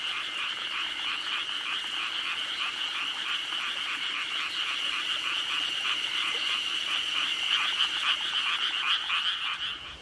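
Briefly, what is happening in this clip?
A dense, steady chorus of small animals calling in rapid pulsing trills.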